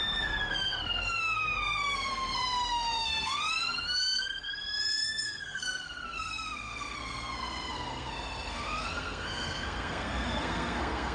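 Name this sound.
police siren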